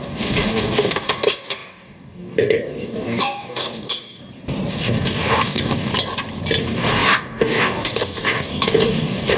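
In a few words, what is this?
ice cream scoop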